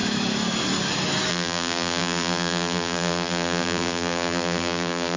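Mercedes-Benz intercity coach's diesel engine running with a low, steady hum as the bus pulls slowly away.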